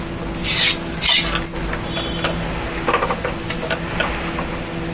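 Bananas being peeled and handled on a steel plate: two short, loud, noisy scrapes a little over half a second in, then softer clicks and rustles, over a faint steady hum.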